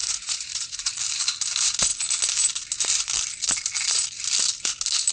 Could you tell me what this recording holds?
coindrop-sample
4 layers of coins being dropped into palms, blended and panned forming a continuous clinking sound. Always fun to see what people get up to though, so post a link here with your work if you want to :)
coins, metal, gold, cash, jackpot, coin, clinking